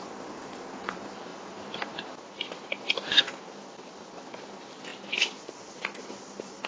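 Wet mouth sounds of eating whipped-cream cake, with scattered smacks and clicks, and a spoon cutting and scraping through the soft cake. A quick cluster of clicks about halfway through is the loudest.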